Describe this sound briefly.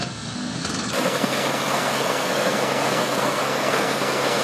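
Large industrial wood chippers running while they are fed logs.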